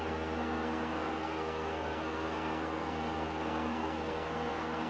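Cessna 172's piston engine and propeller at full power for a go-around climb, a steady drone heard inside the cabin.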